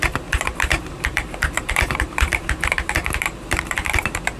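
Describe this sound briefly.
Typing on an Akko MOD007 mechanical keyboard with an FR-4 plate, Novelkeys Silk Black linear switches and PBT XDA keycaps, modded with a tempest mod, force break mod, plumber's tape and polyfill. Fast runs of keystrokes are broken by a few short pauses.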